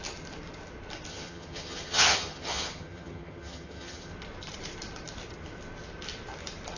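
Foil wrapper of a Pokémon Lost Thunder booster pack being torn open and crinkled by hand, a run of small crackles with the loudest rustle about one and a half seconds in.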